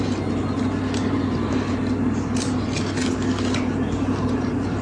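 1992-93 Stadium Club basketball cards being flipped and slid against one another in the hands, giving soft, scattered swishes and ticks over a steady low hum.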